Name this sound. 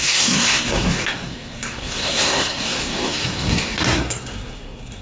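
plastic packaging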